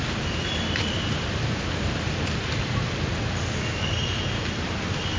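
Steady outdoor background noise with a low rumble, broken by a few brief high chirps about half a second in and again near the end.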